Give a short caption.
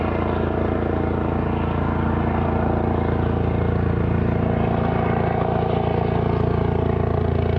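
Police Scotland's Eurocopter EC135 helicopter flying overhead: a steady rotor and turbine drone that grows gradually louder as it comes closer.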